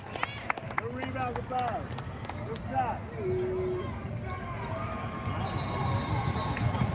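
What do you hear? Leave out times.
Basketball game on a hardwood gym floor: the ball bouncing.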